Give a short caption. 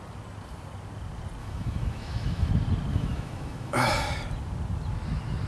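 A man sniffing the aroma of a glass of beer held to his nose.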